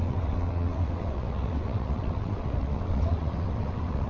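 Steady low rumble of car engines and road traffic, with no single event standing out.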